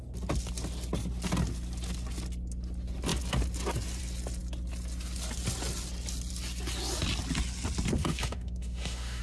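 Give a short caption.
Steady low hum of a car's idling engine and heater fan heard inside the cabin, with scattered clicks, knocks and rustles of things being handled.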